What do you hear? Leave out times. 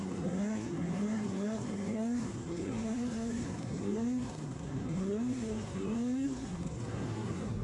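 Turbocharged Arctic Cat Alpha snowmobile's two-stroke engine under way on a rough trail, its revs rising and falling constantly with the throttle.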